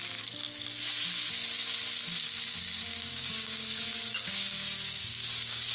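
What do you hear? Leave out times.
Vegetables sizzling in hot oil in a Staub cast-iron pan.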